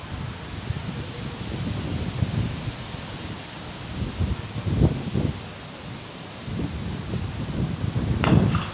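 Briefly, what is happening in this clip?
Wind buffeting an outdoor camera microphone in gusts.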